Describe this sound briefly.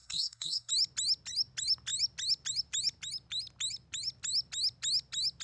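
Young emprit finches chirping.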